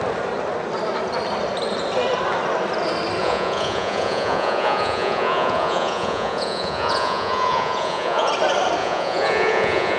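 Basketball being dribbled on a hardwood court during live play, under the steady murmur of an arena crowd and players' calls, echoing in a large hall.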